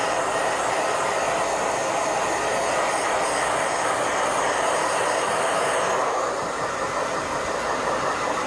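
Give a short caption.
Handheld hair dryer blowing steadily, drying a wet dog's fur.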